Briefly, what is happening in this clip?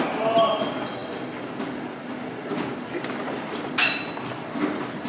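Racquetball rally: the hollow rubber ball cracking off racquets and the court walls in a few sharp hits, echoing in the enclosed court.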